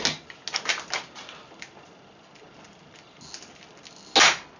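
Torque wrench set to 80 N·m being pulled on a 3D-printed vernier coupling held in a vise. A few light clicks come about half a second in as the wrench is seated and loaded. Near the end there is one sharp, loud click as the wrench reaches its setting: the coupling holds, just close to slipping.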